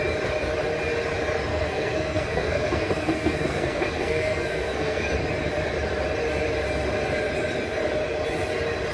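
Freight train cars, tank cars and a covered hopper, rolling past at close range: a steady rumble and rattle of steel wheels on rail, with a faint steady ringing over it.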